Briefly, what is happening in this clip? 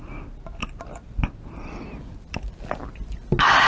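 A person swallowing a drink from a bowl, with faint gulps and small mouth clicks.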